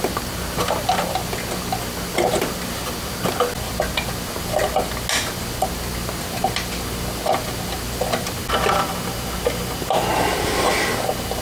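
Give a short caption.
Irregular light clicks and taps of wire leads, solder lugs and a small hand tool being handled inside a vintage tube radio's metal chassis while a coil is refitted, over a faint steady hum.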